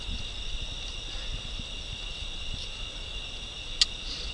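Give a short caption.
A chorus of crickets and other night insects trilling steadily on several high pitches.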